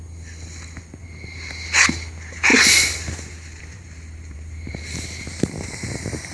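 Brussels Griffon puppy sniffing hard at a curtain: two sharp sniffs about one and a half and two and a half seconds in, the second a little longer. A single sharp click follows near the end.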